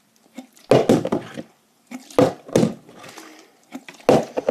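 A partly filled plastic water bottle being flipped and landing with hard knocks, four in all, two of them close together as it hits and tips over.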